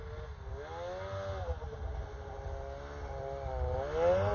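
Snowmobile engine revving as the sled rides across the snow, its pitch rising about a second in, easing off, then climbing again near the end as it gets louder.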